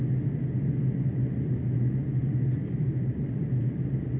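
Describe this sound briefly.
Steady low cabin drone of an Airbus A330-900neo airliner on descent, heard from a window seat: airflow and its Rolls-Royce Trent 7000 engines. A few faint clicks and rattles are scattered through it.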